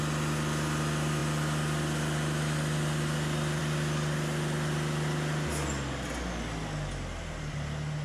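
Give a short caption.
Wood-Mizer hydraulic sawmill's engine running steadily under power.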